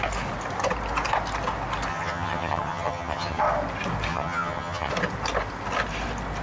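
Border Collie–Rottweiler cross eating wet food from a metal bowl: irregular wet chomping and clicking, several times a second.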